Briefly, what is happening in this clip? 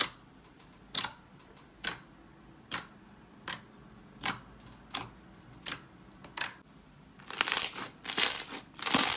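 Hand-squeezed slime.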